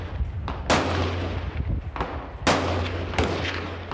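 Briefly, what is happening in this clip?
Gunfire on an outdoor shooting range.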